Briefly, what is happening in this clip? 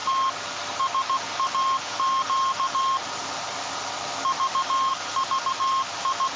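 Morse code from the SAQ Alexanderson alternator transmitter, heard as a monitor tone of about 1 kHz keyed on and off in dots and dashes, over a steady background hum and hiss.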